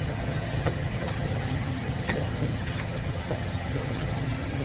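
Steady low rumble under an even hiss from a wok of oil deep-frying battered cempedak over its burner, with a few light clicks of utensils.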